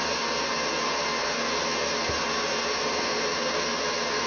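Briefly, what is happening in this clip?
Stand mixer running steadily at high speed, its whisk beating pumpkin marshmallow mass in a steel bowl just after the hot agar syrup has been poured in.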